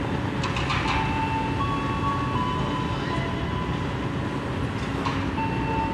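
Passenger train rolling through turnouts on a curve: its wheels squeal in long steady high tones that jump between pitches, over a low rumble, with a couple of sharp clicks as wheels cross the rail joints of the switches.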